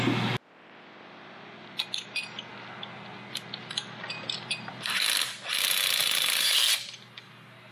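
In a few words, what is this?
power drill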